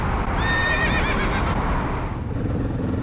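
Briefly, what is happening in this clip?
Kawasaki Vulcan S 650's parallel-twin engine running hard under load, its revs rising and falling as the bike accelerates through the gears.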